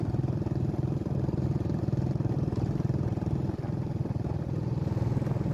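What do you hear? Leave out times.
Motorcycle engine running at a steady cruise, heard from the rider's seat.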